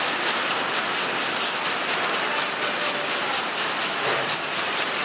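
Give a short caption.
Matchbox packing machine running, its levers and slides clattering in a fast, even rhythm of clicks over a steady mechanical hum.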